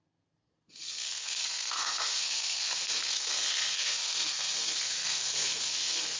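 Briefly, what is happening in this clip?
Potato chunks frying in hot oil in a wok.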